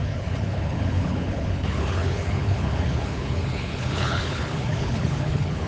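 Steady low rumble of road traffic, even throughout, with no single vehicle passing distinctly.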